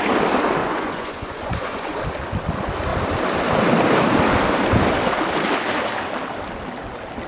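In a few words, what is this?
sea waves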